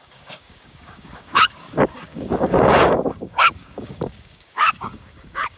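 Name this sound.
dog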